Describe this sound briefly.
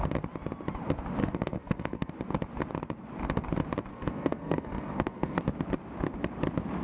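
Fireworks display finale: aerial shells bursting in rapid, near-continuous bangs and crackles.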